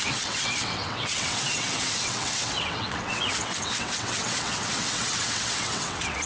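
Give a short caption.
Arugula seed and chaff rattling in a plastic colander as it is shaken over a metal bowl to sift the seed.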